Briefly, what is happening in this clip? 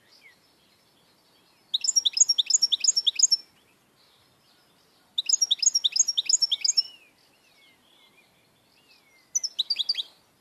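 European goldfinch singing.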